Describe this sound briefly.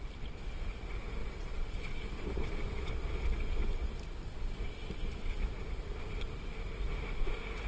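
Wind on the microphone and small choppy waves washing against a camera held at the water's surface: a steady wash of noise that rises and falls, heaviest in the low rumble.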